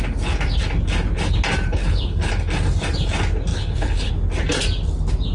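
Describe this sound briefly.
Small birds chirping repeatedly over a steady low rumble.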